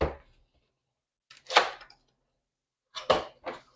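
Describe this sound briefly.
Lights and their packaging being handled during unboxing: a string of separate short knocks and thumps, about six in all.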